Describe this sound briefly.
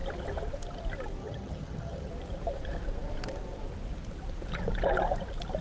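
Underwater sea ambience picked up by a submerged camera.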